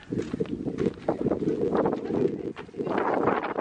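Wind buffeting the camera's microphone: a loud, uneven low rumble that rises and falls in gusts.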